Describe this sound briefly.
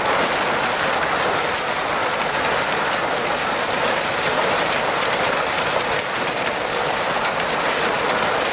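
Heavy hail with rain pelting a concrete patio and a hot tub: a loud, steady clatter of countless small impacts.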